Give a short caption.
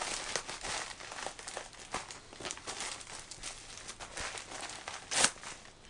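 Plastic bubble wrap being crinkled and pulled away from Blu-ray cases: an irregular run of small crackles.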